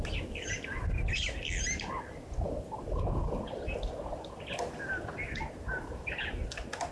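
Several wild birds calling in a mix of short chirps, whistles and squawks, over intermittent low rumbling.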